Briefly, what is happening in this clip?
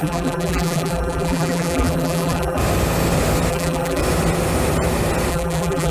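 1:14 scale RC hydraulic excavator's pump and motor running with a steady hum while it digs.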